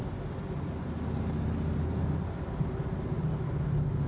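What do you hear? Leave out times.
Car driving at motorway speed, heard from inside the cabin: a steady rush of road and tyre noise with a low engine hum.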